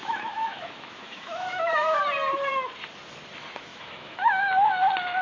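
Kitten meowing: three long, high, wavering cries, the middle one sliding down in pitch.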